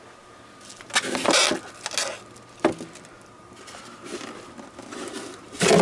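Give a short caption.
Packaging being handled by hand.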